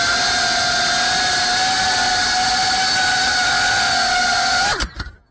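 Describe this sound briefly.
GEPRC FPV quadcopter's brushless motors and propellers whining at a nearly steady pitch, heard close up from the drone itself.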